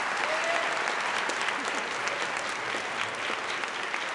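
Large seated audience applauding: many hands clapping at once in a dense, steady wash.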